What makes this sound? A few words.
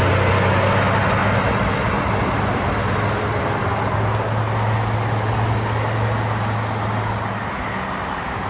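pickup truck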